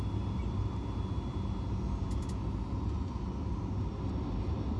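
Steady low rumble of airflow and the CFM LEAP-1B engines heard inside the cabin of a Boeing 737 MAX 8 flaring over the runway just before touchdown, with a faint steady whine above it.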